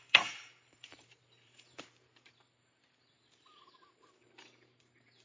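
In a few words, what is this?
chopping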